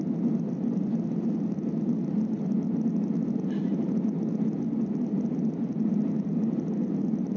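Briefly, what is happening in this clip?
Steady cabin roar of a jet airliner climbing after takeoff: engine and airflow noise heard from a window seat, a deep even rumble that does not change.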